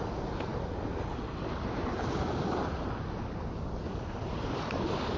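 Small surf waves breaking and washing up a sand beach, swelling and easing, with wind buffeting the microphone.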